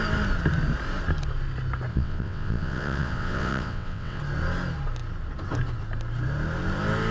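Can-Am Commander side-by-side's V-twin engine running under way, its pitch rising and falling several times as the throttle is worked, with scattered sharp knocks and rattles over the top.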